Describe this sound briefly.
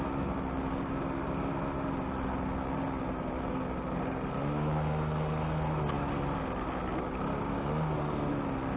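Classic 50cc two-stroke racing moped engine heard close up from onboard, running hard with the revs rising and dropping again and again.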